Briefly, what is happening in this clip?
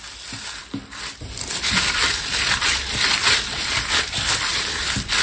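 A gloved hand kneading and squishing minced pork, cabbage and green onion dumpling filling in a glass bowl, with the crinkle of the thin plastic glove.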